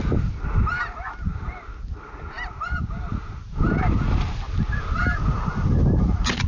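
Snow geese honking: many short, high, yelping calls repeating over and over. Near the end come two sharp knocks about a second apart.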